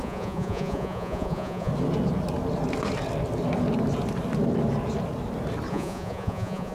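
Ballpark crowd chatter, with one sharp crack about two and a half seconds in as a pitched baseball strikes.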